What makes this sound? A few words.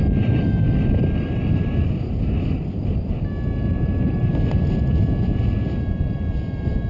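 wind noise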